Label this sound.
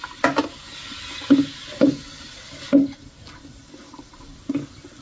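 stirring pan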